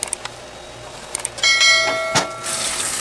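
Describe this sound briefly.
Raw shrimp squelching and clicking as gloved hands turn them in a steel tray.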